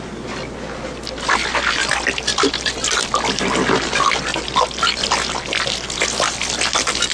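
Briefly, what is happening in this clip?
A man drinking water from a leather canteen in a run of wet, irregular gulps.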